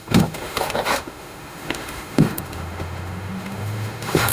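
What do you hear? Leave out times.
A bunch of keys jangling and clicking.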